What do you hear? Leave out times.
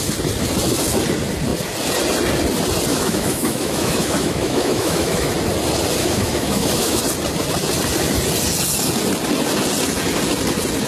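Cars of a manifest freight train rolling past at close range: a loud, steady rumble of steel wheels on rail, with the wheels clacking over the rail joints.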